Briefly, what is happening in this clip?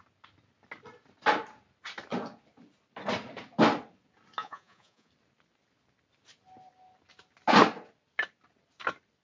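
Split firewood knocking against wood as pieces are stacked onto a woodpile: a run of sharp, irregular knocks.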